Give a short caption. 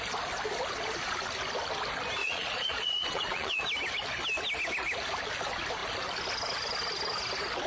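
Steady rushing of stream water.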